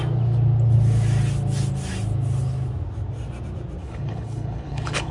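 A hand rubbing and brushing over the sanded plastic kayak hull, feeling its surface, in a few soft brief rubs. A low steady rumble runs underneath.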